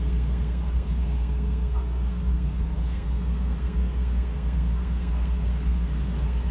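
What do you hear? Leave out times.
Steady low rumble and hum of a large aquarium's filter pump and aeration running, with faint scattered ticks of bubbles over a light hiss.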